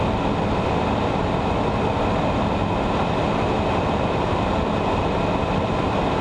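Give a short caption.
Ultralight aircraft's engine and propeller running steadily in flight, heard from inside the cockpit: a loud, even drone with a few steady tones through it.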